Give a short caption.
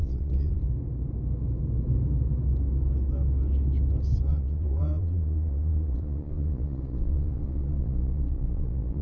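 Steady low rumble of a car's engine and tyres heard from inside the cabin while driving at road speed.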